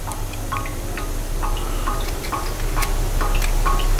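Pot of water on the stove: irregular small ticks and plinks, a few a second, over a low steady hum that grows slightly louder.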